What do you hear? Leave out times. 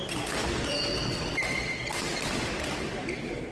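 Badminton rackets striking a shuttlecock in doubles rallies: sharp clicks at irregular intervals. Short high squeaks come from court shoes on the sports floor, under voices echoing in the hall.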